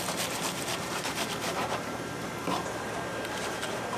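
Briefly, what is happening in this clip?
Food-preparation clatter: irregular clicks and knocks of utensils and containers over a steady hiss.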